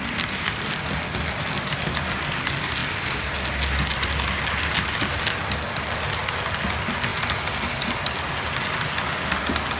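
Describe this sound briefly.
Hornby OO gauge model HST train running along the layout track, its wheels rolling on the rails with a faint clickety-clack over the joints and a motor whirr.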